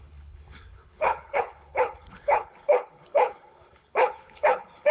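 A dog barking, nine sharp barks at about two a second with a brief pause after the sixth.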